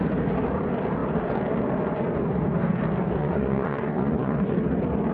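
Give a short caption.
Jet noise from an F-16 fighter flying aerobatics overhead: a loud, steady jet rumble whose tone slowly sweeps up and down as the aircraft moves across the sky.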